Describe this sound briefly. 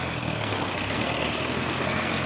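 Farm tractor's diesel engine running steadily as it tows and drives an Aambal mini round baler baling rice straw.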